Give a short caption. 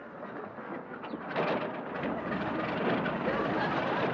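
A small single-engine propeller plane's engine running loudly and steadily as the plane gets under way.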